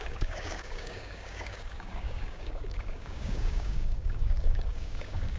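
Wind buffeting the microphone as a steady low rumble over open water, with a few faint knocks and rustles.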